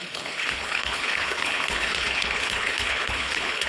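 Audience applauding, with one person's sharper claps standing out at about four a second through most of it.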